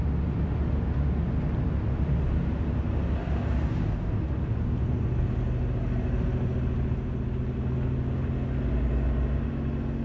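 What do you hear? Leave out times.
Ferry engine running with a steady low hum.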